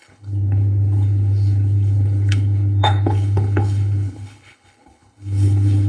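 Hands mixing flour into dough in a stainless-steel bowl, with a few sharp clinks against the bowl about three seconds in. Under it runs a loud steady low hum that cuts out abruptly twice for about a second.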